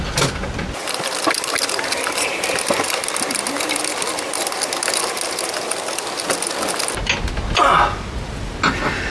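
A small spanner tightening the bolts on a gear-lever mounting plate: light, irregular metallic clicks and clinks of the tool on the bolts and plate, with a brief louder sound about seven and a half seconds in.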